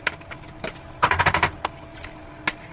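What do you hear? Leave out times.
Scattered clicks and knocks from a steel mixer jar being tapped and scraped to empty churned butter and buttermilk into a plastic bowl.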